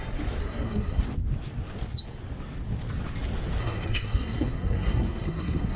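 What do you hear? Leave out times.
Wind buffeting the microphone.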